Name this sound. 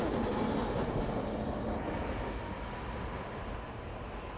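train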